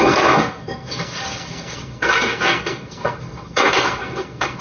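Plastic knocks and clatter of a food processor's lid and feed-tube pusher being handled and fitted into place, with a sharp knock about half a second in and more clattering later on. The motor is not running yet.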